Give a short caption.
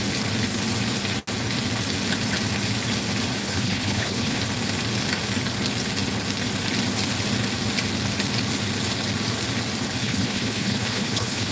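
Mayao fish pieces frying in a little cooking oil in a nonstick wok: a steady sizzle with small crackling pops.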